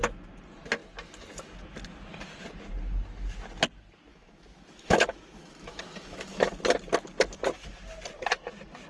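Clicks, knocks and light rattles of a removed VW T4 door mirror being handled and turned over by hand, with small metal clinks, busiest about six and a half to eight and a half seconds in.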